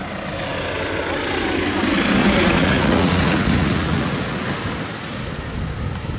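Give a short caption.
Cessna 172S Skyhawk's four-cylinder Lycoming engine and propeller passing low overhead.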